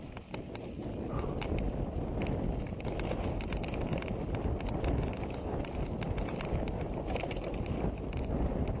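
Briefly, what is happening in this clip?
Orbea downhill mountain bike rattling and rumbling down rocky, leaf-strewn singletrack: tyres crunching over dirt and rock, with a constant clatter of small knocks from the bike.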